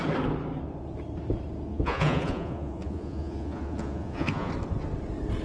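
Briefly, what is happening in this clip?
Sheet-metal standing seam roof panels being handled and cut: repeated knocks, clanks and metal clatter.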